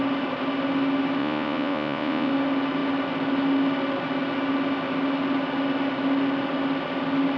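Cisco Catalyst 5509 switch chassis running after start-up: a steady fan whirr with a constant low hum tone that does not change.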